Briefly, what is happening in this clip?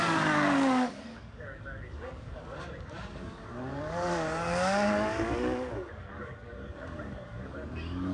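Sports car engines revving hard and accelerating away from a start line, one car after another.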